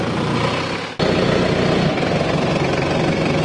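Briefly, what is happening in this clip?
A car running, with a steady engine and road noise.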